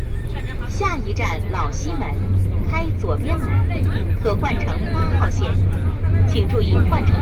From East Nanjing Road Station to Laoximen Station, Binaural recording, Zoom H6+ Soundman OKM II
Huangpu, Shanghai, China